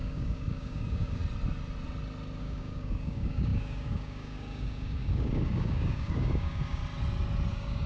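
Steady mechanical hum of a running engine, with irregular low rumbles of wind buffeting the microphone, strongest between about five and six and a half seconds in.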